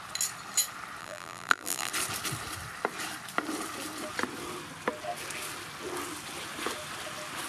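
A sauce of oil, chili sauce, hoisin sauce, sugar and salt bubbling and sizzling in a frying pan while a wooden spatula stirs it, knocking against the pan several times. There is one sharp click about one and a half seconds in, and a couple of light clinks near the start.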